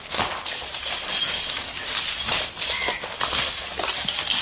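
Iron leg chains on a walking elephant clinking and dragging over the dirt, with a few sharper clinks.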